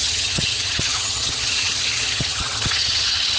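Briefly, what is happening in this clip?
Hot oil sizzling and crackling in a steel kadai as freshly washed raw chicken pieces go in to fry, with many sharp pops.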